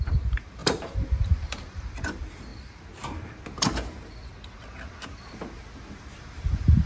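Spark plug wires being pulled off one distributor cap and pushed onto the new Pertronix distributor cap: scattered sharp clicks and snaps of the plug boots and cap, with a few dull bumps of handling.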